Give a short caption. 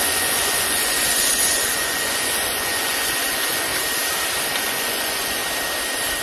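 Dyson V11 Absolute Pro cordless stick vacuum switching on and running steadily with a constant high whine, its crevice tool sucking up loose tea leaves, lentils, rice and wheat from the grooves of a test board. A few small ticks come through as debris is pulled in.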